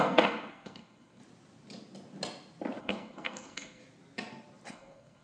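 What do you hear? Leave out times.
Wooden toy train pieces knocking and clattering against wooden track and a wooden play table as a toddler handles them.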